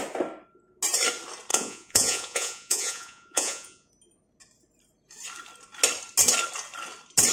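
Flat metal spatula scraping and tossing nuts and cardamom around a dry metal kadai while they are dry-roasted, in a series of quick scraping strokes with a pause of about a second and a half midway.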